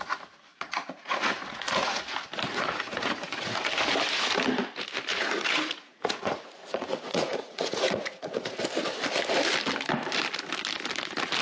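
Plastic packaging bags crinkling and rustling, with a cardboard parts box being opened, as two new sway bar end links are unpacked by hand. The crinkling is continuous and stops abruptly near the end.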